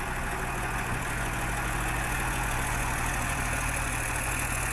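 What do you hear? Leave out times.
Military 5-ton truck's diesel engine idling steadily, warming up after a cold start. It is heard first from inside the cab.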